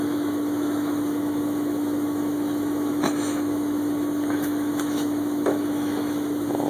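Steady electrical hum, with two faint clicks about three and five and a half seconds in as a small plastic pH test block and dropper bottle are handled. A brief wavering sound comes just before the end.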